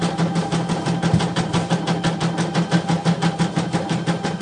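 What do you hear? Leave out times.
CNY E900 computerized embroidery machine starting up: a few clicks and a short beep.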